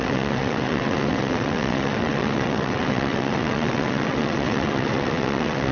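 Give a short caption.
Steady background hum and hiss of room noise, unchanging throughout, with no distinct sounds.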